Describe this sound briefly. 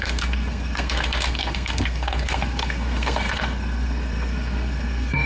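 A wooden spoon and a container clicking and scraping against a glass mixing bowl as chili flakes and ginger powder are spooned in. There is a run of small quick taps.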